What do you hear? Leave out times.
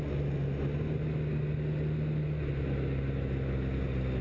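Snowmobile engine running at speed under a dense rush of wind and track noise.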